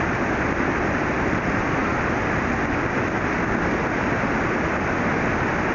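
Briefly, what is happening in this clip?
Whitewater river rapids rushing steadily over rock ledges.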